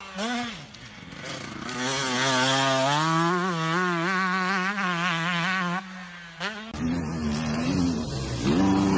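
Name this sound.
dirt bike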